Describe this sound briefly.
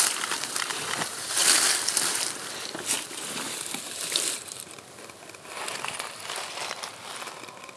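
Close, irregular rustling and crinkling of dry plant stems and clothing as people move among tall dried wildflowers.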